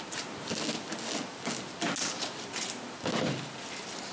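Pink glue-and-borax slime being kneaded, folded and stretched by hand on a tabletop, giving an irregular string of short sticky clicks and pops.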